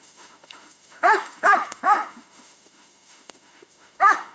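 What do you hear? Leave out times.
German shepherd barking in short groups of about three barks.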